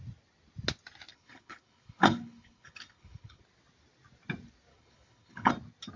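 Irregular metallic clicks and clinks of lug nuts being fitted and spun onto the studs of a steel wheel by hand. The loudest clink comes about two seconds in with a brief ring, and another comes just before six seconds.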